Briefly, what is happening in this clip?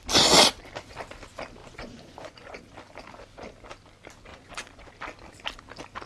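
Close-miked eating: wet chewing and biting of raw beef yukhoe in gochujang sauce, many quick small mouth clicks.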